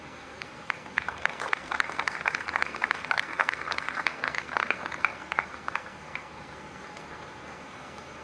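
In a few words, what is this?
applause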